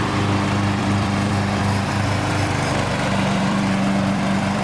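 Poulan riding lawn mower's engine running with a steady drone as the mower drives across the lawn.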